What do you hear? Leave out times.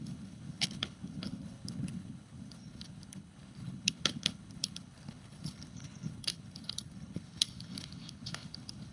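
Wood campfire in a metal fire pit crackling: irregular sharp pops and snaps from the burning logs over a faint, steady low rumble.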